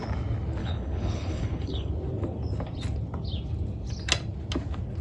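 Scattered clicks and light clinks of metal engine parts being handled as a motorcycle's finned cylinder is lifted off and a rag is pushed into the crankcase, with one sharper click about four seconds in. A few short, faint bird chirps.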